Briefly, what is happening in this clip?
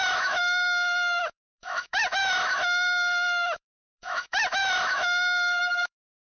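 A rooster crowing over and over.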